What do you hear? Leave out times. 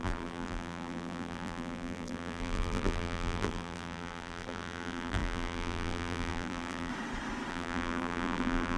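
360 S9 robot vacuum running: a steady whir from its suction motor and brushes as it cleans.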